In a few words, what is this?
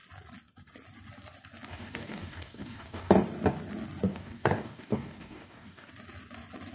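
foil sachet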